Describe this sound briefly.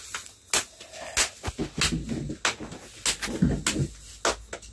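Hands slapping roti dough flat between the palms.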